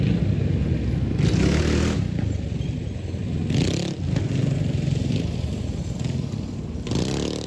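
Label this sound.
mini bike engine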